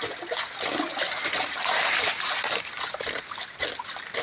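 Wet mud being dug and scraped with a hand digging tool in a muddy pit: irregular squelches, sloshes and scrapes, with one sharp knock about two and a half seconds in.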